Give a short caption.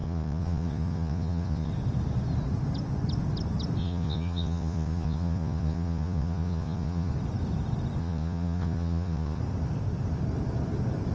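Steady low outdoor rumble.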